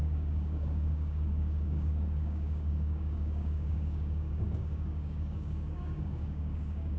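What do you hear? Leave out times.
Steady low rumble and hum of a moving diesel commuter train, heard from inside the carriage.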